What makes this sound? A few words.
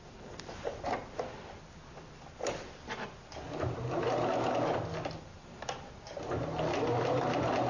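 sewing machine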